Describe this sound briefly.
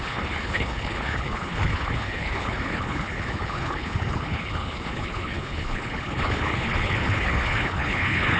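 Wind buffeting the microphone of a camera on a moving bicycle.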